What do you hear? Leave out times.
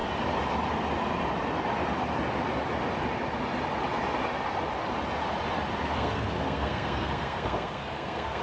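An express train passing at speed behind a WDM3A diesel locomotive.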